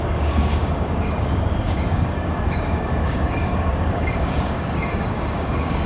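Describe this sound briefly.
Union Pacific freight train with diesel locomotives rolling past below.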